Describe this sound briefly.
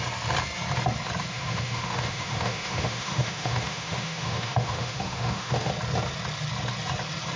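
Electric hand mixer running steadily, its twin metal beaters whipping cream cheese and mayonnaise in a glass bowl, with scattered clicks as the beaters knock against the glass.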